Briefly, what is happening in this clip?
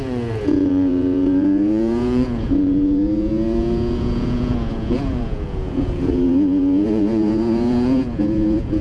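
Honda CR85 two-stroke dirt bike engine revving up and falling back again and again, heard up close from the bike with a low wind rumble.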